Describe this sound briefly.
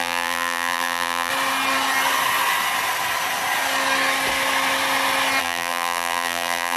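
Heat gun running steadily.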